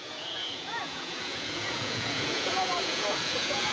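Wheels of a sky cycle rolling along a steel cable: a steady rushing rumble that grows louder as the ride comes closer, with faint children's voices behind it.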